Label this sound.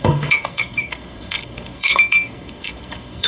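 knife chopping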